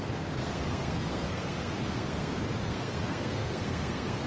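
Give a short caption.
A steady, even hiss of background noise with no distinct sounds in it.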